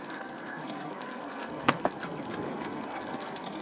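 Penny skateboard's small wheels rolling over pavement in a steady noise, with a few sharp clicks about halfway through and again near the end.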